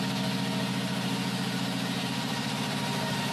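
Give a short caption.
Walk-behind drum floor sander running steadily as it sands an old solid-wood parquet floor: a loud motor hum with a steady whine above it.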